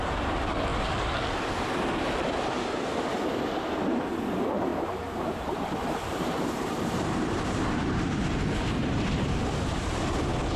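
Snowboard sliding and carving over packed snow on a downhill run, a steady rushing noise, with wind buffeting the microphone.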